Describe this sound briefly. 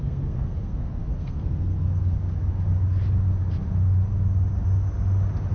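Road traffic rumble.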